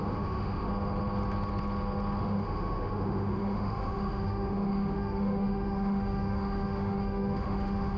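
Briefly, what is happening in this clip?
Mosquito XE285 ultralight helicopter's engine and rotor running steadily at climb power, heard from the cockpit as a loud, even drone with a strong low hum.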